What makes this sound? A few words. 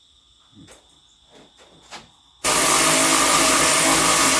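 power tool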